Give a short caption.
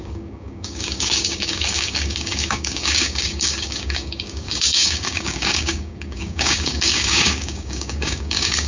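Thin plastic bag crinkling and rustling as it is unwrapped from a small PVC figure base.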